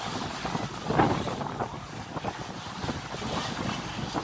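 Wind buffeting the microphone over the rush of water along a moving ferry's hull, with a louder gust about a second in.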